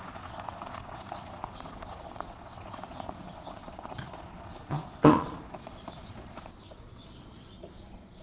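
Egg frying in oil in a nonstick electric pan, a steady crackling sizzle with many small ticks, and metal tongs clinking against the pan once about five seconds in. The sizzle drops away about six and a half seconds in.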